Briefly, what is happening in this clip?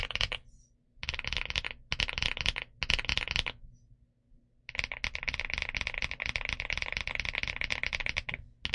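Elec Fox Inky75 mechanical keyboard typed on fast, its keys clacking in long runs broken by brief pauses.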